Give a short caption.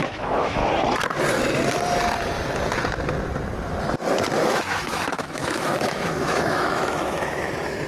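Skateboards on a concrete skatepark: wheels rolling, broken by repeated sharp clacks of tails popping and boards slapping down on landings during flip tricks.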